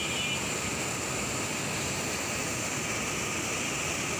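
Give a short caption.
Fast, turbulent river water rushing and churning through a channel, a steady, unbroken wash of noise.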